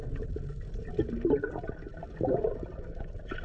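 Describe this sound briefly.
Muffled water sloshing and bubbling heard from an underwater camera.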